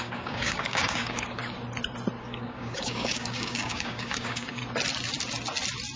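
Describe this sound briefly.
Crunchy snack chips being bitten and chewed, an irregular run of sharp crunches.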